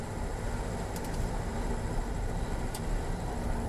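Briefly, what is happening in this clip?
Steady engine and tyre noise heard inside a vehicle driving a rough, muddy unpaved lane.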